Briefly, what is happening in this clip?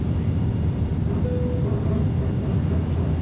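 Steady low rumble of an airliner cabin in flight: engine and airflow noise heard from inside.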